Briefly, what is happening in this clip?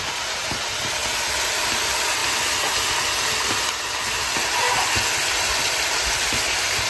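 Chicken pieces frying in an aluminium pot, a steady sizzle, with a metal spoon scraping and clicking against the pot now and then as they are stirred.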